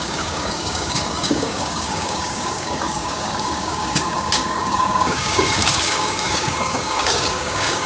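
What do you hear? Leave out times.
Water splashing and trickling, with scattered clicks and clatter.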